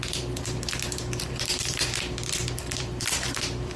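Clear plastic packaging of a makeup brush crinkling and crackling in irregular clicks as it is worked at and pulled open by hand and teeth.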